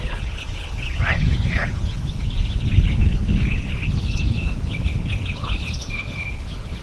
hohenau, habitat
habitat at the ponds of the former surgar factory of hohenau, in the background the road from the slovak border
Niederösterreich, Österreich, European Union, 2 July, ~14:00